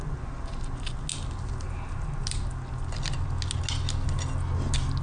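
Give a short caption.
Grilled colossal shrimp's shell being cracked and peeled off by hand, a scattering of sharp, irregular crackles and clicks over a low steady hum.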